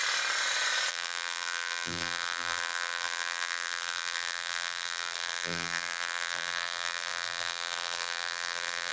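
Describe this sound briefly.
Tin pop-pop boat's candle-heated steam boiler popping so fast that it makes a steady, loud buzz.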